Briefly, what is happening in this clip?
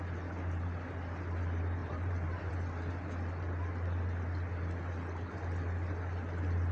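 A tour boat's motor running steadily at slow cruising speed, a constant low drone with a wash of water and engine noise over it.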